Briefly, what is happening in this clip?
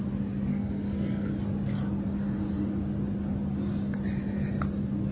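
A steady low hum with one even pitch.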